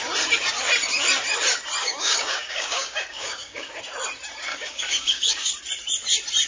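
Black-crowned night heron chicks begging in the nest: a rapid, high-pitched chatter of clicks and squeaky calls that swells and fades.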